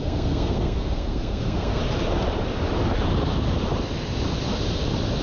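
Wind buffeting the microphone over the steady rush of surf breaking on the rocks.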